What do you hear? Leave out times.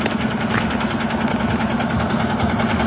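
Truck engine running steadily with a rapid, even firing beat, growing slightly louder.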